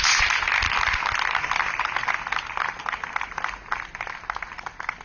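Crowd applauding, loudest at the start and dying away gradually.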